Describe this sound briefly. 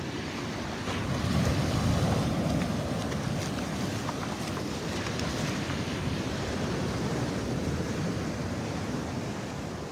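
Surf.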